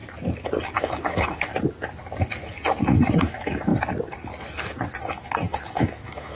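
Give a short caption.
Boxer dog eating from a stainless steel bowl: faint, irregular chewing and crunching, with sharp clicks of food and teeth against the bowl.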